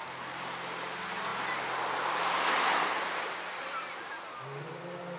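Sea waves washing onto the shore: the surf swells to a peak about three seconds in, then recedes.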